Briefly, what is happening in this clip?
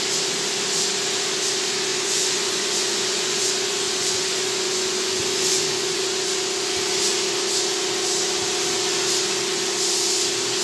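Air spray gun with a gravity-feed cup spraying paint onto a CNC-cut MDF panel.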